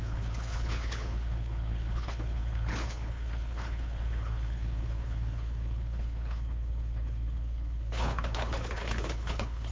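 Kubota KX057-5 mini excavator's diesel engine running steadily with a low hum. About eight seconds in, its bucket and thumb bite into the minibus body with dense crunching and cracking of torn metal and wood.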